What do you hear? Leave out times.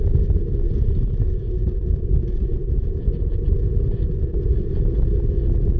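Mazda MX-5 race car's four-cylinder engine accelerating hard through the gears, heard from the open cockpit with heavy wind rumble on the microphone.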